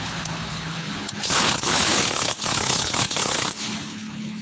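Toyota Vios engine running with a steady low hum, broken in the middle by about two seconds of loud rushing noise before it settles back.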